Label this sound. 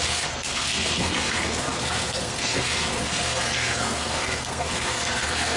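bathtub faucet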